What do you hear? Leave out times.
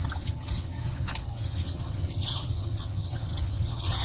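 A steady chorus of insects calling in several high pitches, with scattered brief rustles and soft steps through leafy bean vines.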